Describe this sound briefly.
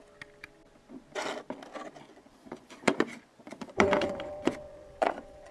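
Scattered soft knocks and thuds from a small plastic toy figurine being handled and set down on a toy set.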